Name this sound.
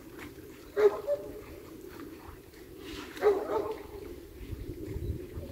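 dog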